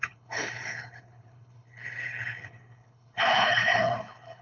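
A woman breathing deeply while holding a stretch: three slow breaths about a second and a half apart, the last the loudest.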